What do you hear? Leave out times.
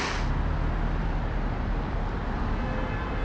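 City street traffic: a steady wash of passing cars and road noise. Its loudness and tone shift abruptly several times.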